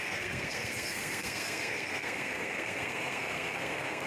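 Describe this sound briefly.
Steady rushing of a muddy river flowing past rocks.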